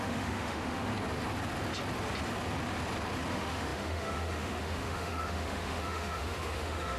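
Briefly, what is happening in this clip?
Diesel engines of earthmoving machines, a crawler bulldozer and a wheel loader, running steadily.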